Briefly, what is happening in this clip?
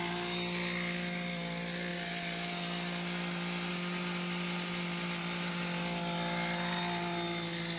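Stihl MS880 two-stroke chainsaw with a 64-inch bar and skip chain running at full throttle, ripping a slab lengthwise through an oak trunk on an Alaskan chainsaw mill. The engine holds a steady high note under load.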